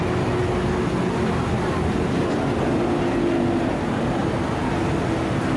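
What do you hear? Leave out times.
Steady street traffic noise from passing vehicles.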